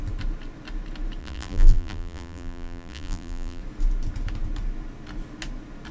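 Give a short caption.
Scattered clicks of a computer keyboard and pointing device during desk work, with soft low thumps in irregular patches over a steady low hum.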